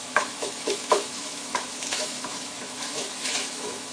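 Ground bratwurst frying in a heavy skillet, sizzling, while a wooden spatula scrapes and taps against the pan every half second or so as the meat is broken up. A faint steady hum runs underneath.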